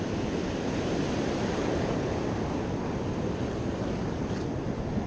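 Ocean surf breaking and washing around the wader's legs. The rush of whitewash swells to its loudest about one and a half seconds in, then slowly eases.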